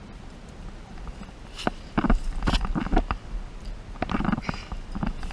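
A climber's hands and sleeves scraping and tapping against rough rock as he moves up a crack, a run of irregular short scrapes and knocks starting about one and a half seconds in, with wind rumbling on the microphone.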